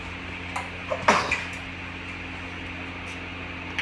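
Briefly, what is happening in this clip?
Scattered metal clinks and knocks as a pedestal fan's wire back guard and its fittings are handled and a screwdriver is picked up.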